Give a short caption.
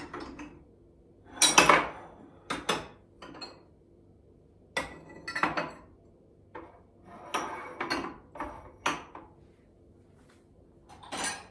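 Ceramic cups and mugs being set down on a kitchen cabinet shelf while dishes are put away.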